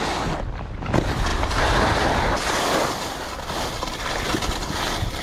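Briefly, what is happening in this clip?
Wind rushing over a helmet-mounted action-camera microphone at skiing speed, mixed with skis scraping and carving through soft snow. The noise surges and eases through the turns, with a few short dips.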